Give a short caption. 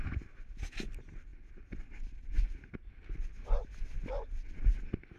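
A dog wearing a back-mounted camera gives three short calls.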